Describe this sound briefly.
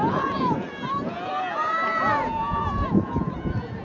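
High-pitched voices shouting from the sideline.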